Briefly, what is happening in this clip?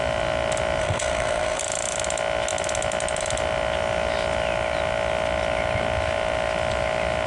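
Steady electrical hum made of several fixed tones.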